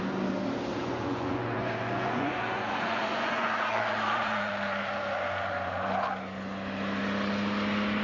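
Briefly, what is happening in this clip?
BMW cars driving past at speed on a race track, one after another. Their engine notes step and glide up and down in pitch as they rev and shift.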